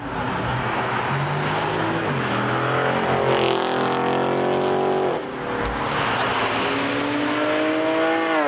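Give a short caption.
Drift car's engine revving hard, its pitch climbing and dropping several times as it accelerates.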